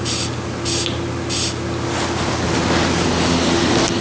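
Perfume bottle's spray atomizer pumped three times in quick succession, each a short hiss, all within the first two seconds.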